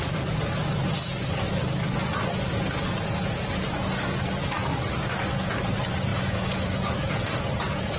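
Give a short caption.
A steady low hum under a noisy background, with scattered sharp clicks.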